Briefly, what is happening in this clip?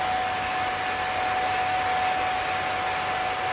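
Touchless car wash drying blowers: a steady fan hum with a thin whine.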